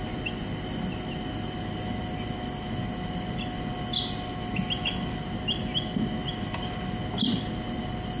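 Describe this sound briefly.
Week-old Brahman chicks giving scattered soft peeps, with a few sharp taps, over a steady high-pitched drone.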